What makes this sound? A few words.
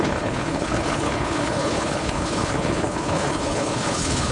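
drone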